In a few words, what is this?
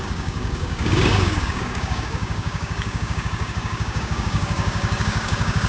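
scooter engine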